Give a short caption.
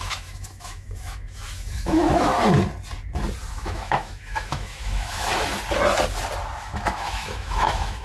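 Tightly rolled diamond-painting canvases, covered with plastic film, being unrolled and smoothed flat by hand: uneven rustling and crinkling of the film and canvas.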